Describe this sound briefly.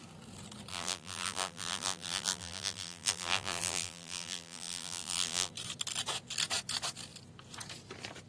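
Sheets of paper and card being handled and moved on a desk: short, irregular rustles and slides.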